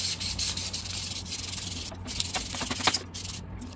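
Fine 1500-grit sandpaper on a hand sanding block rubbed back and forth over a resin 3D-printed pattern, a soft scratchy hiss that breaks off briefly a few times in the second half.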